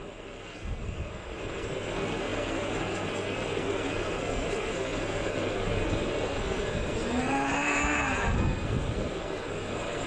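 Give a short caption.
A boy's wordless cries.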